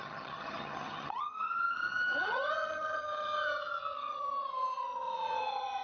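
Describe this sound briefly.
Steady background noise.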